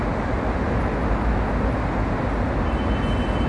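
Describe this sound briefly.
Steady distant city road traffic: a continuous low rumble and hiss.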